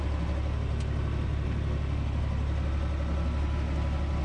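U445 DT tractor's diesel engine running steadily, heard from inside the driver's cab, with a single brief click about a second in.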